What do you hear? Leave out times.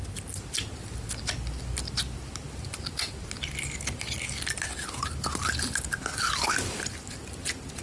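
Glossy slime squeezed, poked and pulled out of a soft plastic container by hand: scattered wet clicks and crackling pops.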